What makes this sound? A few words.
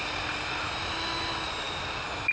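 ducted fan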